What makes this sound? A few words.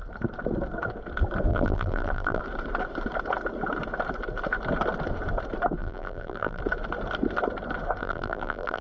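water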